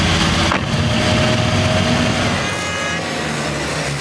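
Race trucks' turbodiesel engines running hard at speed, several together. A sharp click comes a little under a second in, and the engine sound eases off after about two and a half seconds.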